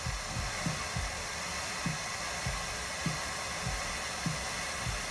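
Steady hiss of compressed air from the Versatran 15T Retriever's pneumatic ramp system as the rear loading ramp lowers under air pressure, with a few faint low knocks.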